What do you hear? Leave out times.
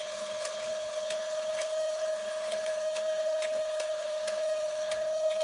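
Transparent plastic model engine kit running on its small electric motor: a steady whine with irregular light plastic clicks and ticks from the turning mechanism.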